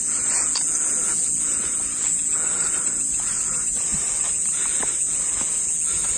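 A steady, high-pitched chorus of night insects trilling without a break, with a softer pulsing trill lower down. Underneath are low, uneven scuffs of footsteps on a dirt path and a few small clicks.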